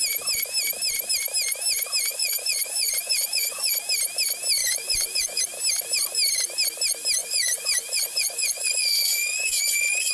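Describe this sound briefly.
Electric plunge router running at full speed and cutting a long slot in a wooden bed panel.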